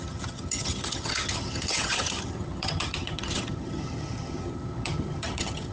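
Scattered light clicks and clinks of small metal parts being handled and set down, faint, with a cluster about one and a half seconds in and a few more near the end.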